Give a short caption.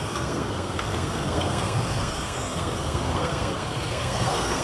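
Slot cars racing on a multi-lane track.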